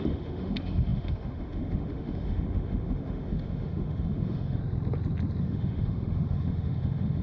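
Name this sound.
wind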